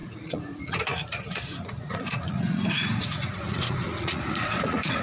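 Hand tool turning a steering rack end (inner tie rod) loose from the steering rack: repeated metallic clicks and rattling as the tool grips and works the joint.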